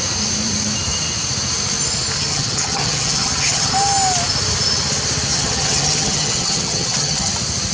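Forest ambience: a steady high insect drone over a low rumble, with one short bird call a little under four seconds in and a few faint chirps.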